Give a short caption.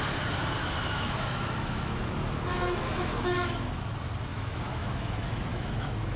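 Motorcycle engine and road noise during a ride, steady throughout.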